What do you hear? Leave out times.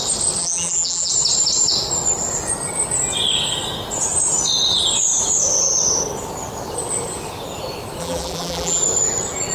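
Birdsong ambience: many small birds chirping and trilling, some in rapid repeated notes, over a steady outdoor hiss.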